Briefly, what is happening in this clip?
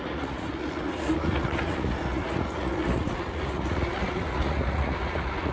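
Steady road rumble of travel along a street, with wind buffeting the microphone and a low hum that drifts slowly in pitch.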